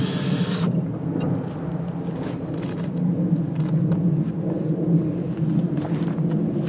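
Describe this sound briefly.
Cordless drill backing screws out of a wooden bait hive.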